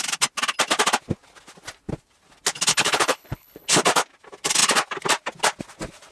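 Cordless impact driver driving screws into wooden panels, in about five short bursts of rapid hammering impacts, with a few single knocks between them.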